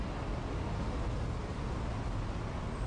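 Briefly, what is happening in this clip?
Steady city street traffic: a dense rumble of passing vehicles, heaviest in the low end.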